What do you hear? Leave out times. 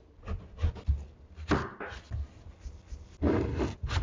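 A chef's knife cuts a watermelon on a wooden cutting board. There are a few loud, sharp knocks and crunching cuts through the rind.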